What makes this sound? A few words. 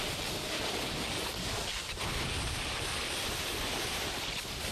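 snowboard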